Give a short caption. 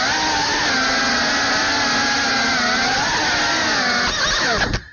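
GEPRC CineLog35 cinewhoop FPV drone's brushless motors and ducted propellers whining, the pitch rising and falling with the throttle.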